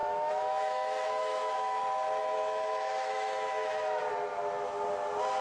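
Steam whistle of the NSWGR AD60 class Beyer-Garratt locomotive 6029 blowing one long blast as the train departs. The pitch rises slightly as it opens, holds steady, wavers briefly near the end and then cuts off.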